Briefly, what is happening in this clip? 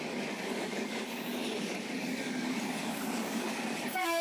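Coaches of an Indian Railways express train rolling past close by, a steady rushing roar of wheels on rail.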